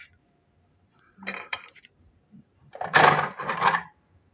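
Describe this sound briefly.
Small toy locomotive parts clicking and clinking as they are handled and fitted together.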